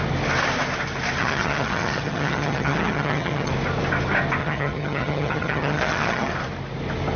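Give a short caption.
Volvo tracked excavator's diesel engine running steadily under load as its bucket tears into a wood-frame house, with framing lumber cracking and splintering and debris crashing down again and again.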